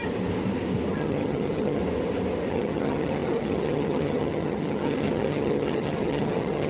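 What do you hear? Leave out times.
Passenger train running at speed, its wheels rumbling on the rails with a steady hum, heard from beside an open carriage window.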